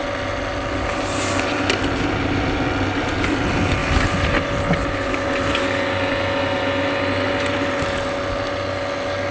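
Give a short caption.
A boat engine running at a steady pitch, a constant drone over a low hum.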